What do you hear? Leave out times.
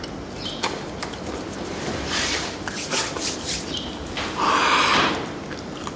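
A man quietly chewing a mouthful of croissant, with faint mouth clicks and smacks.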